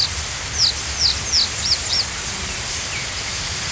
Neuküstrinchen, Deutschland - river Oder bank, reed
at the river Oder, german / polish border, wind in reed
(Sony PCM D50, DPA4060)
Oderaue, Germany